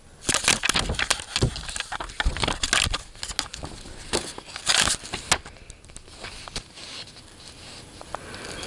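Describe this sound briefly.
Handling noise close to the microphone: a paper booklet being handled and its pages turned, giving irregular crackles, clicks and rustles.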